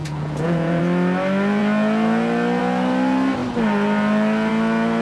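Peugeot 106 rally car's four-cylinder engine heard from inside the cabin, pulling hard with its pitch climbing for about three seconds. About three and a half seconds in the pitch drops sharply at an upshift, then starts climbing again.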